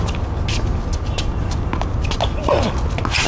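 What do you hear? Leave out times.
Tennis ball being struck by rackets and bouncing on a hard court: a string of sharp pocks at irregular spacing.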